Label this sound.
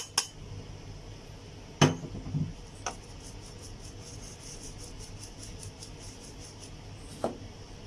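sieve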